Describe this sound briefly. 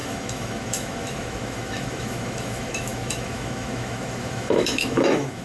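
Wooden chopsticks scraping and tapping against a ceramic plate and a stainless-steel mixing bowl, with scattered light clicks, while toppings are pushed off the plate and tossed with noodles.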